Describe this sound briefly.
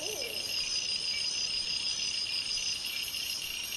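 Night insects trilling.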